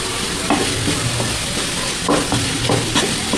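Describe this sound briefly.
Chopped onions frying in coconut oil in a non-stick kadai: a steady sizzle while they are stirred with a spatula.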